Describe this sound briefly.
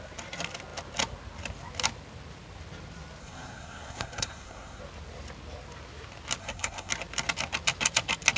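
Something being cut by hand: scattered sharp clicks and scrapes.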